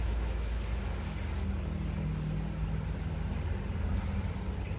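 A steady low engine rumble, like a motor vehicle idling.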